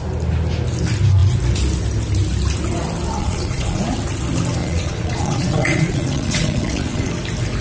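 Water running from a tap into a bathroom washbasin while a face is washed with splashing hands, with a sharp clack about six seconds in.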